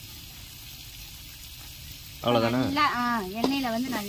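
Steady sizzle of chilli powder and tomatoes frying in oil in an aluminium kadai, stirred with a ladle. About two and a half seconds in, a person's loud voice with sliding pitch comes in over it.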